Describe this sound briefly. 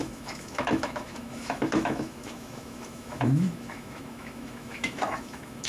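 Eating sounds from a noodle meal: scattered short clicks and smacks of chopsticks against a metal pan and of a mouth chewing Chapagetti noodles.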